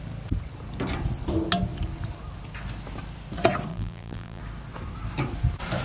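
Metal tongs clinking against a stainless steel bowl and a charcoal grill's grate as marinated meat is moved onto the grill, in a handful of separate clicks. The meat sizzles on the grate, the sizzle growing louder near the end.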